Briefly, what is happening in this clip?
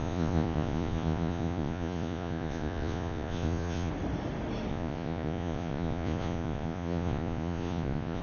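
An R142 subway car running at speed through the tunnel, heard from inside the car: a steady rumble of wheels on rail with repeated clicks.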